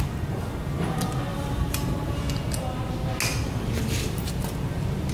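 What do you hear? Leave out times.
Scattered light clicks and taps of hands and a screwdriver working at a scooter's plastic body panel.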